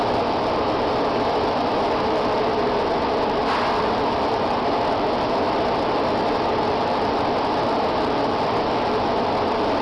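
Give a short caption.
Paint spraying equipment running steadily, a constant loud motor hum with a rush of air.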